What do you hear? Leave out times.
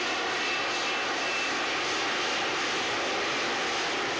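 Harrier jump jet's Rolls-Royce Pegasus vectored-thrust turbofan running at high power as the jet hovers and turns in slow flight. It makes a loud, steady jet noise with whining tones that drift slightly in pitch.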